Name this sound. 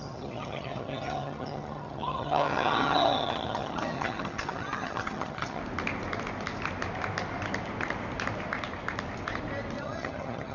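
players shouting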